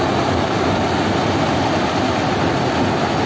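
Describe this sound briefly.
Steady rush of a rocky mountain stream cascading between boulders, an even noise with no breaks.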